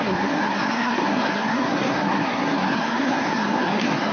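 Steady whir of a running electric fan, with two small plastic clicks as the helmet's visor parts are handled; the second click, near the end, is sharper.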